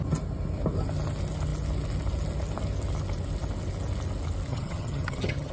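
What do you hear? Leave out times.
Wooden spoon stirring chicken pieces through simmering broth in a pot, a sloshing, liquid sound, with scattered light knocks of the spoon against the pot over a steady low hum.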